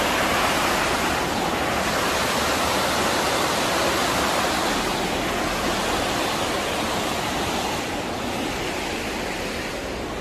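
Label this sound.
waterfall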